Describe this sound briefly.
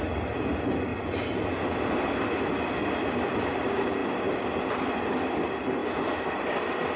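Running sound of a JNR 50-series passenger coach heard on board.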